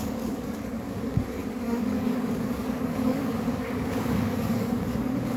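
A mass of honeybees buzzing at the entrance of a wooden hive box as the rescued colony moves into it, a steady low hum. A brief thump comes about one and a half seconds in.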